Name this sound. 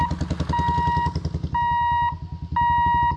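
crossing buzzer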